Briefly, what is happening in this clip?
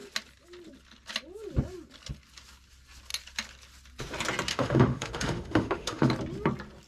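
Camp gear being handled: a run of light clinks, knocks and clatter, with short bits of voice here and there.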